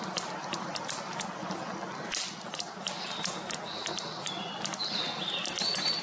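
Wood campfire crackling, logs and split firewood giving off irregular sharp pops, one much louder snap about one and a half seconds in. From about three and a half seconds in, a thin high wavering whistle sounds over the crackle.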